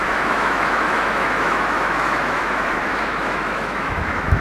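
Audience applauding steadily. Near the end come a few low thumps as the lectern microphone is handled and adjusted.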